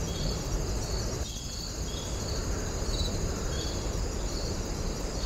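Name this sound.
songbird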